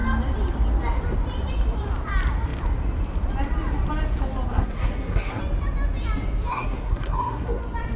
Na Slupi, children play ground
Children playing in the snow at the playground leisure time center opposite to the hospital of Saint Alzbeta.